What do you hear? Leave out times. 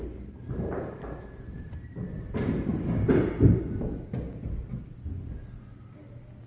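Floodwater about a foot deep sloshing and splashing as a person wades through a flooded basement.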